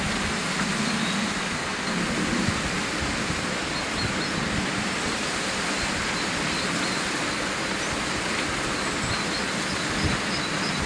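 Steady rushing wind noise on the microphone, with a low rumble that swells and fades.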